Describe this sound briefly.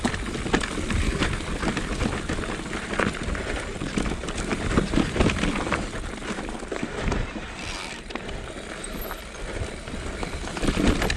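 Mountain bike riding down a rocky dirt trail: tyres crunching over dirt and loose stones, the bike rattling and knocking irregularly over bumps, with a steady low rumble of wind on the microphone.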